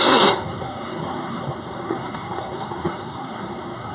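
A person sneezes once, a short sharp burst near the start, over faint steady hiss.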